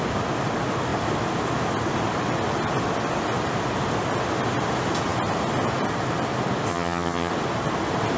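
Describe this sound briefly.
Heavy rain falling steadily: a dense, even hiss.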